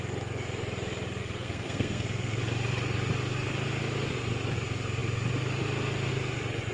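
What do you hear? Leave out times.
Small motorcycle engine running steadily at a low, nearly even pitch while the bike moves along a rough dirt track, with a few light knocks along the way.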